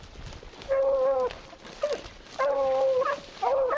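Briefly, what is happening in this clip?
A pack of beagles baying on a scent line. A few separate bays open it.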